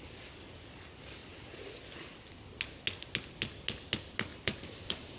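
Flat pommel of a knife tapping a tent peg into the ground: sharp, evenly spaced strikes about four a second, starting about three seconds in.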